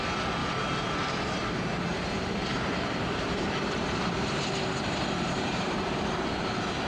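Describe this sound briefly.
Jet airliner engines running steadily: an even rush of engine noise with a few steady high whining tones over it.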